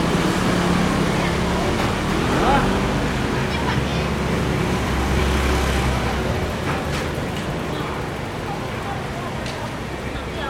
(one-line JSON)
{"title": "Desheng St., Luzhou Dist., New Taipei City - in the traditional market", "date": "2012-03-15 09:33:00", "description": "Walking in the traditional market\nRode NT4+Zoom H4n", "latitude": "25.08", "longitude": "121.47", "altitude": "8", "timezone": "Asia/Taipei"}